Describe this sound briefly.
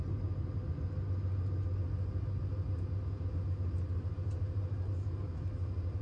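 Steady cabin rumble inside an Airbus A220 from a window seat: its Pratt & Whitney geared turbofan engines and the airflow drone at a constant pitch, with a faint steady whine above the low roar.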